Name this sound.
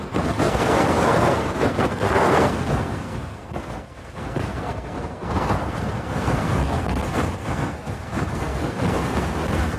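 wind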